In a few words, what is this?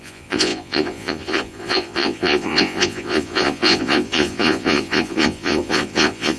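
ratchet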